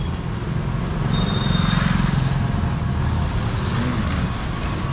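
Road traffic rumbling steadily, with one motor vehicle passing close and swelling loudest about two seconds in.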